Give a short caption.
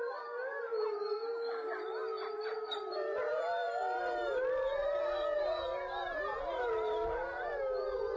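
A pack of wolves howling together in chorus: many overlapping voices gliding up and down over one long held lower note. This is the pack howling that goes up when one of its members is taken out of the enclosure.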